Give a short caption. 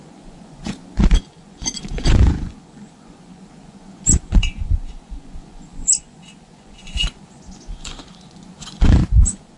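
Black-capped chickadees calling.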